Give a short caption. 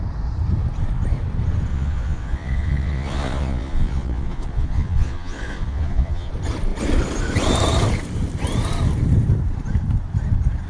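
Traxxas UDR radio-controlled truck driving: its electric motor whines up and down in pitch several times as it speeds up and slows, over a steady rumble of wind on the microphone.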